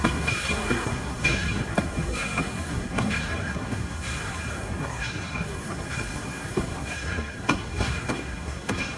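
Frisco 1630, a 2-8-0 steam locomotive, and its passenger cars rolling slowly past at close range as the train pulls into the station: a steady rumble of wheels and running gear, with a ringing tone that repeats about once a second. A few sharp knocks near the end.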